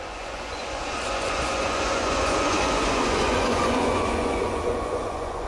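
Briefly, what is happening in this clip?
A train led by a Fret SNCF locomotive passing close by on the rails.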